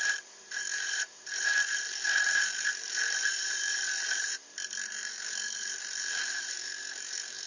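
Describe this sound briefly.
Wood lathe running with a turning tool cutting the outside of a large jacaranda bowl, a loud, steady scraping with a few short breaks where the tool lifts off.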